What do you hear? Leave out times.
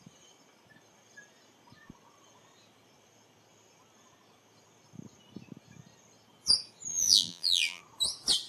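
Squirrel calling.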